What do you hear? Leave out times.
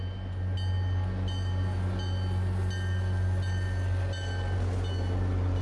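MBTA diesel commuter train approaching.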